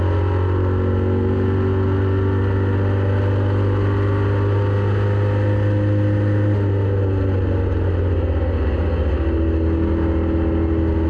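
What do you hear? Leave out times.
Race car engine running hard at speed, loud and steady.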